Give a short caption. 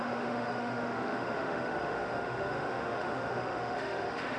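Steady mechanical hum of an elevator car's machinery and ventilation inside the closed car, with a few light clicks as the sliding doors shut and the car sets off.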